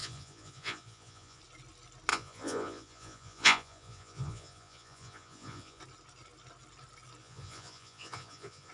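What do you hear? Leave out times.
Metal spoon stirring chicken pieces in sauce in a metal wok: scattered clinks, knocks and scrapes of the spoon against the pan, with a faint steady hum underneath.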